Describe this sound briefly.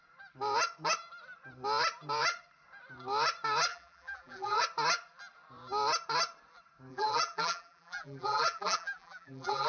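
Geese honking overhead.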